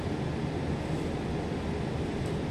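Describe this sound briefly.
Steady low rumble of a bus driving along, its engine and running gear heard from inside the cabin.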